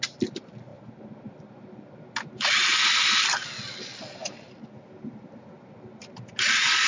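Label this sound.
electric screwdriver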